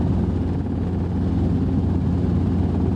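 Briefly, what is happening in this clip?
Helicopter engine and rotor noise heard from inside the cabin in flight: a steady low hum with a few held tones in it, unchanging throughout.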